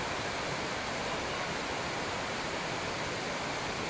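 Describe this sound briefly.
A steady, even rushing hiss, with no separate shuttlecock hits standing out above it.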